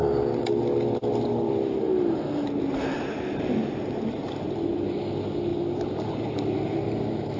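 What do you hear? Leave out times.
Motorboat engine running steadily.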